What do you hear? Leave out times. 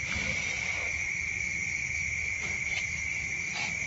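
A steady, unbroken high cricket trill, faint, with a few soft clicks and scrapes from hand work on a knife handle.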